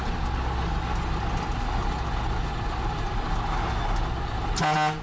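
Ural 4320 truck's diesel engine running steadily, heard inside its cab. A vehicle horn gives one short toot about four and a half seconds in.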